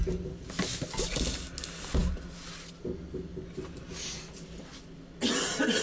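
A man coughing and clearing his throat several times, with a rougher, longer cough near the end. Between the coughs come knocks and a heavy thump as a cardboard case is handled on the table.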